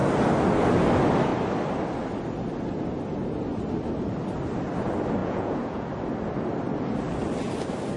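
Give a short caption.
Ocean surf washing onto a sandy beach, a steady rush of noise that swells and eases several times.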